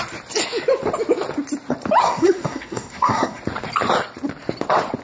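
King Charles spaniel whimpering and yipping in a rapid run of short high cries, several rising in pitch: excited greeting whimpers.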